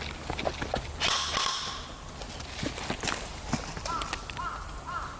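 Sharp cracks of airsoft fire in a skirmish, a quick cluster of four loud ones between about a half and one and a half seconds in, then scattered lighter clicks, over footsteps on leaf-littered dirt.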